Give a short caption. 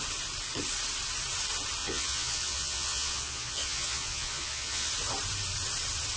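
Grated coconut with pandan leaves being stirred and turned in a pan with a wooden spatula.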